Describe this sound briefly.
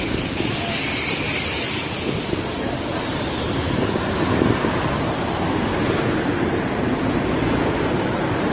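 Steady noise of traffic on a busy city street.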